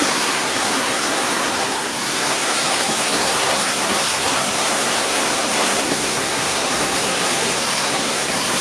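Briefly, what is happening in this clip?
Steady rushing of flowing water.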